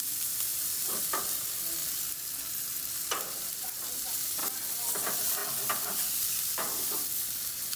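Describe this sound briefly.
Beef steaks and sausages sizzling steadily on a hot barbecue grill, fat spitting over the flames, with the sharp clicks and scrapes of metal tongs on the grate as the cooked steaks are lifted off.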